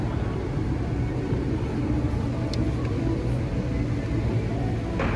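Ford 5.0 Coyote V8 idling steadily at operating temperature, with a sharp plastic click near the end as the vacuum check valve line is unclipped.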